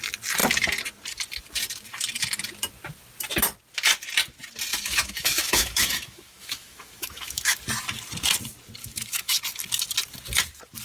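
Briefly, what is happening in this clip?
Scissors cutting through a gritty black patch wrap on a cast iron drain pipe: many irregular snips and crunches, with the rustle and scrape of the wrap being handled.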